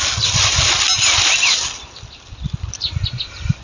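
Outdoor ambience: a steady hiss that cuts off abruptly about two seconds in, with faint bird chirps through and after it.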